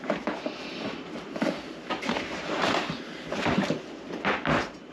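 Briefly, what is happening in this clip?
Hard plastic incubator parts clicking and knocking as they are handled and pushed into the plastic base.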